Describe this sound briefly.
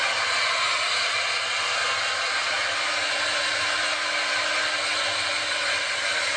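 Handheld hair dryer running steadily, drying wet hair: an even, loud rush of air with a faint hum under it.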